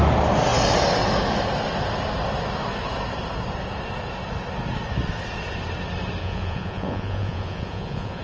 Åboulevards traffic late at night
Thats just a quiet night on the bicycle bridge surpassing Åboulevard.